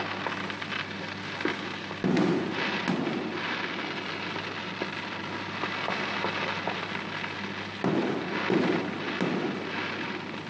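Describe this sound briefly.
Distant fireworks display: irregular sharp bangs of aerial shells bursting, each trailing off in a rumbling echo, over a continuous background hiss.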